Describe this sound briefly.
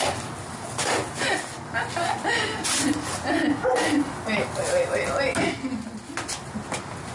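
A stick striking a hanging piñata, with sharp whacks coming at irregular intervals.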